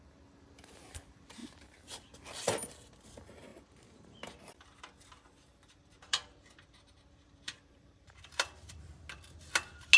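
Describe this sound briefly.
Small metal parts and hand tools being handled during disassembly.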